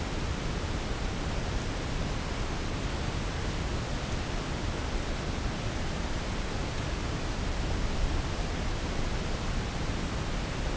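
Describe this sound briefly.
Steady, even hiss: the recording's background noise from the microphone, with no other distinct sound.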